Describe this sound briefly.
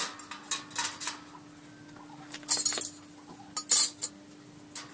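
Scattered clinks and knocks of steel profile parts and tools being handled during assembly of a metal frame.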